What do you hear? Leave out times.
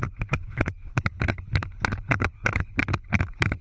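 Running footsteps crunching through dry leaf litter, with gear jostling against a body-worn camera.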